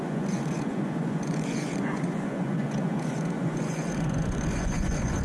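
Spinning reel whirring in short spells as a hooked trout is reeled in on a bent rod, over a steady hiss. A low rumble joins about three and a half seconds in.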